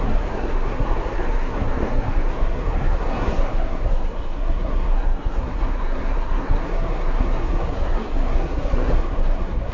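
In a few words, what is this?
truck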